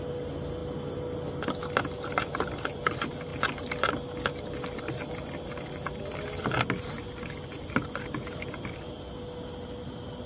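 A hand stirring water and olive oil in a plastic bucket to dissolve fresh yeast: irregular sloshing and splashing of the liquid from about a second in until near the end, over a steady high background hiss.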